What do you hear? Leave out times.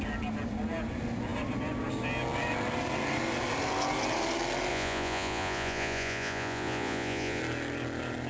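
A pack of late model stock cars racing on a paved oval, many V8 engines running together. Their pitch rises and falls in repeated swells as the cars accelerate down the straights and lift for the turns.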